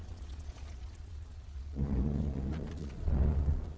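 Steady rain with rolling thunder: a low rumble swells about two seconds in and peaks again near the end.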